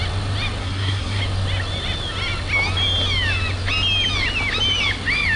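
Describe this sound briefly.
Many birds chirping, with short, rising-and-falling calls overlapping throughout, over a steady low hum.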